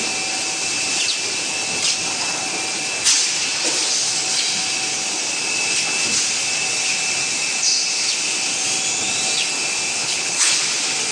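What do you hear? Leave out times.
Automated bottle conveyor and packing machinery running: a steady machine hiss with a constant high whine and a lower hum, broken by frequent short, sharp air hisses and clicks at irregular intervals.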